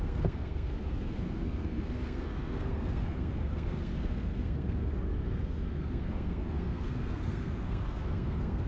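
Steady low rumble of wind buffeting the microphone, over sea water washing against the rocks at the water's edge.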